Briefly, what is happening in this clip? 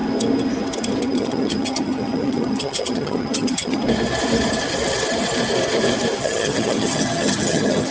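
Lathe spindle running while the tool turns a nylon tube.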